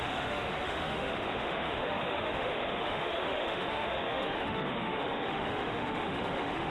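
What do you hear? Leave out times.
Rush of air and motor-and-propeller noise picked up by a small camera riding on a radio-controlled model aeroplane in flight: a loud, steady rushing.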